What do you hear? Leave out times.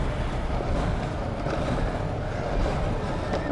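Longboard wheels rolling over pavement.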